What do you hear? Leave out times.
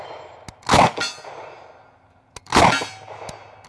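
A Thompson M1A1 submachine gun in .45 ACP fired on semi-automatic.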